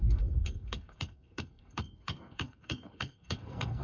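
A quick run of sharp clicks and clinks, about three or four a second, from hard objects being handled.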